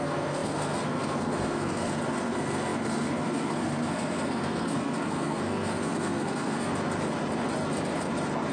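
Small pet-food pellet machine running steadily under load: a constant motor hum with dense mechanical noise while pellets are thrown out onto a heap.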